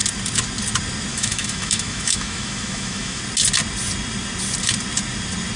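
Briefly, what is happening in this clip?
Metal parts of a Smith Corona electric typewriter's typebar mechanism clinking and clattering at irregular intervals as it is handled and taken apart. There are sharp clicks and knocks throughout.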